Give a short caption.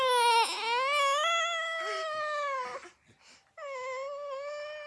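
A young child crying in long, high-pitched, drawn-out wails.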